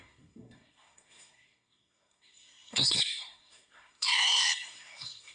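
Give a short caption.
Indian ringneck parakeet calling loudly.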